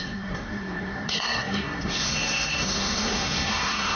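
A plate clinks once as it is set down on a tiled floor, about a second in. Then, from about halfway, a tap runs steadily, drawing water at the sink.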